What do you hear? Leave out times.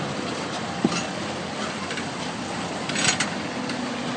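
Caterpillar tracked hydraulic excavator's diesel engine running steadily under load while it digs and loads a dump truck, its pitch drifting a little with the work. A few sharp knocks cut through.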